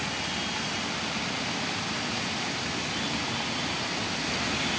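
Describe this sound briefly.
Road traffic on a rain-wet road: a steady hiss of tyres on wet asphalt under the engines of passing cars and auto-rickshaws.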